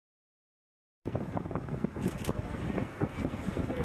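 Dead silence for about a second, then wind buffeting the microphone begins abruptly: a loud, gusting rumble that stays strongest in the low end.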